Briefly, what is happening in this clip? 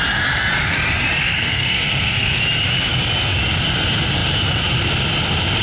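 Boeing B-52H Stratofortress's eight TF33 turbofan engines running with a steady high whine over a rumble.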